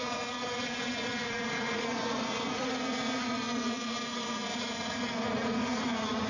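Several radio-controlled racing boats running on the course together, their small engines holding a steady high-pitched whine.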